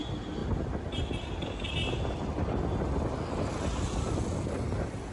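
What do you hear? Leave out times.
Road traffic noise with vehicle horns honking.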